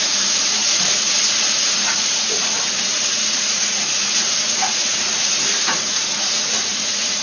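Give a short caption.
Freshly added chopped tomatoes frying with onions and peanuts in hot oil in a nonstick pan, making a steady sizzle, stirred with a slotted spoon that scrapes and taps the pan now and then.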